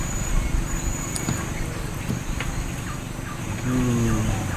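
Insects trilling in a high, steady tone that breaks off and resumes, over a low outdoor rumble. A short low call or distant voice comes in about four seconds in.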